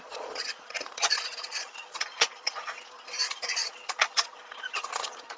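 Kitchen clatter: a run of short, light clinks and taps as dishes and utensils are handled around an enamel pot, with a faint steady hum beneath.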